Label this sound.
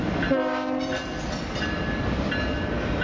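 train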